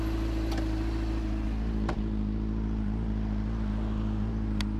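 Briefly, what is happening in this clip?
Sport motorcycle engine running at a steady idle.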